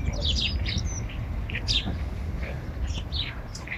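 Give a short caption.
Several wild birds chirping and singing from the lakeside bushes, a chorus of many short high notes that overlap, over a faint low steady rumble.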